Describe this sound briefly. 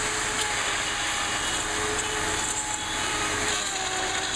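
Hand-held variable-speed trim router with a 1/4-inch bit running continuously as it cuts along a template through an LED panel, a steady whine that dips and rises in pitch as the bit loads and frees. A vacuum hose held at the bit draws off the cutting debris.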